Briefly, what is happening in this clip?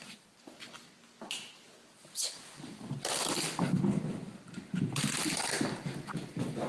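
Miniature pinscher's paws thudding and scrabbling on carpet as she runs around the room.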